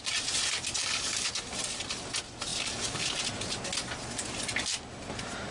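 A strip of printed receipt paper rustling and crinkling as it is handled and torn apart into separate slips: a quick run of crisp paper sounds that thins out about four and a half seconds in.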